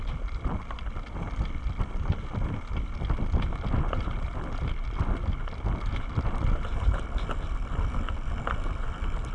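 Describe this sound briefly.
Mountain bike riding down a rough dirt singletrack, heard from a camera mounted on the bike: a constant rumble of tyres and frame over the ground with frequent knocks and rattles from bumps, and wind buffeting the microphone.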